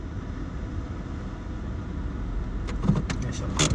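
Low, steady rumble inside a car's cabin as the car moves slowly, with a few short clicks near the end.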